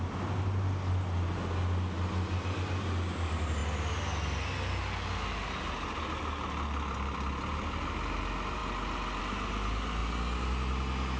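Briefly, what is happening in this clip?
New Flyer low-floor CNG transit bus pulling up and in toward the curb: the engine runs louder under load, with a high whine that climbs in pitch, holds.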